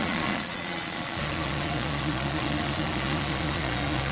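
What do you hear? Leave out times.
Band sawmill machinery running with a steady, even hum.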